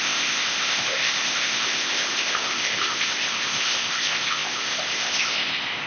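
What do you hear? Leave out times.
Heavy rain falling in a steady hiss.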